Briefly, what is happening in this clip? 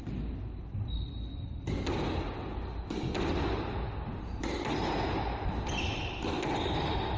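Squash rally.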